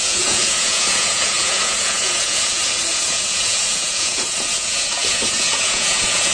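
Rice and cumin seeds sizzling in hot ghee in a pressure cooker: a steady, loud hiss, with steam rising off the pot.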